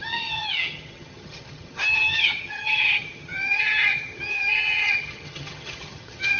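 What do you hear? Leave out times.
Predator call sounding rabbit distress squeals, used to lure in a coyote.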